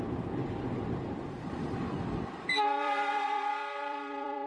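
Diesel locomotive and passenger coaches rumbling past, then, about two and a half seconds in after an abrupt cut, a CC 206 diesel locomotive's horn sounding one long multi-tone blast that fades near the end.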